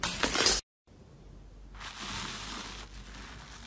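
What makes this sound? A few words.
slime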